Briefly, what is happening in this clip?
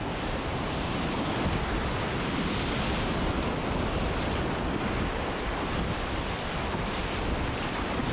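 Rushing whitewater of a rocky river heard from a racing kayak running the rapids, with wind noise on the microphone.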